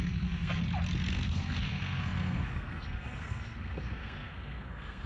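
A 1945 Luscombe 8A's small four-cylinder engine and propeller running as the airplane lands and rolls out along the runway. The sound fades about halfway through as the plane moves away.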